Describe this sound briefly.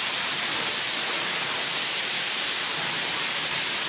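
High-pressure washer spraying water in a steady, even hiss with a low hum underneath.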